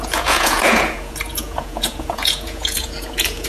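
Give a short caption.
A person chewing a mouthful of roasted chicken and rice close to the microphone, with soft wet mouth sounds and three louder sharp clicks spread through it.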